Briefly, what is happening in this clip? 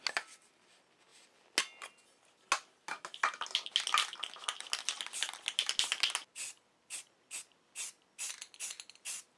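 Aerosol can of Tremclad flat black rust paint being shaken.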